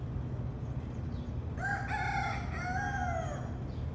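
A rooster crowing once, starting about two seconds in and lasting under two seconds, its call rising and then falling away.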